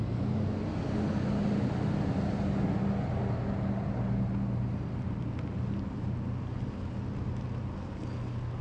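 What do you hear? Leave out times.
Steady rumble of riding along the trail: wind buffeting the microphone and tyres rolling on the trail surface.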